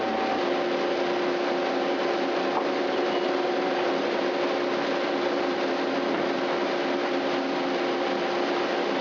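Daewoo Puma 10HC CNC lathe running: a steady, even hiss with several held hum tones under it, the machine and its ancillary equipment running with no cutting heard.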